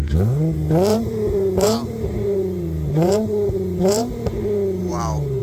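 8th-generation Honda Accord coupe's 3.5-litre V6 revved through its exhaust in several quick throttle blips. Each rev climbs sharply and drops back toward idle.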